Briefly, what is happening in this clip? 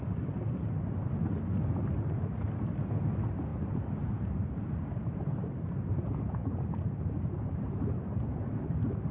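Steady low rumble of wind buffeting the microphone.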